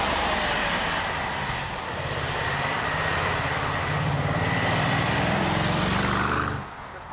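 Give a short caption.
BMW X5 SUV driving.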